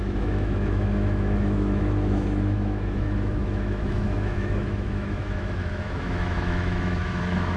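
Outboard motor running steadily at cruising speed, driving a small boat across a lake, with water rushing and splashing past the hull.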